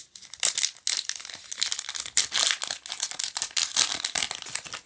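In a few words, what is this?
foil wrapper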